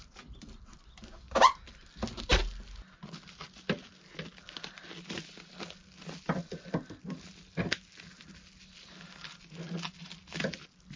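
Foil-faced bubble insulation crinkling and crackling as it is pressed and smoothed onto a van's steel door panel, with irregular taps and a few louder snaps, the loudest about a second in.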